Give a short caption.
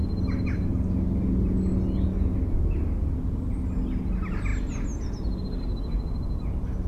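Birdsong.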